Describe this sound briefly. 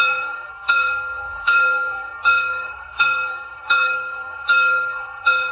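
Model steam locomotive's sound-decoder bell ringing from its small speaker, about fourteen even strokes, each one dying away before the next.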